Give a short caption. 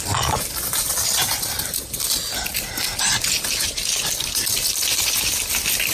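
A small black dog panting, and Nigerian dwarf goats' hooves scuffing and rustling on a sandy, leaf-strewn dirt road, with a few short sharp noises.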